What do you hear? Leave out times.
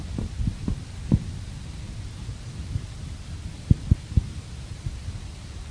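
A stick prodding along a floor and skirting board, making faint, irregular dull knocks over a low hum.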